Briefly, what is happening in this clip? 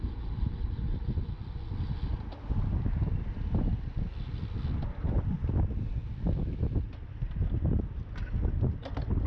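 Wind buffeting the microphone of a camera on a bicycle riding in a group at speed, mixed with tyre and road noise and short knocks.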